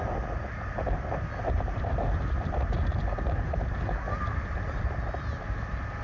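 Wind buffeting the microphone over breaking surf, with the steady hum of the RNLI lifeboat launch tractor running in the shallows and a few scattered ticks.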